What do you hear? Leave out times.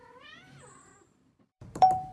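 Kittens mewing softly.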